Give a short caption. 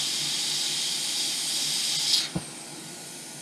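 Hot-air rework station blowing a steady hiss from its nozzle, its airflow set high enough to push the small diode off its pads.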